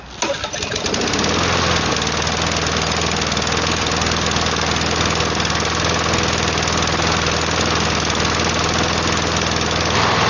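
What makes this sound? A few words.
lawn mower engine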